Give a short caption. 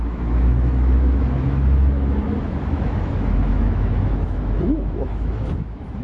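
Street traffic: a car driving past close by.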